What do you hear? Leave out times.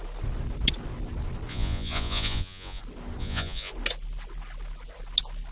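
Scattered computer mouse clicks and keyboard keystrokes from working in a CAD program, faint, with a few sharper clicks.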